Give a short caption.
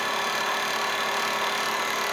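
Vertical milling machine running under power table feed, its dovetail cutter taking a light cut of a couple of thousandths along a cast iron gib.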